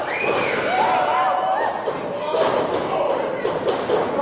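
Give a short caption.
A pro wrestling match in a large, echoing hall.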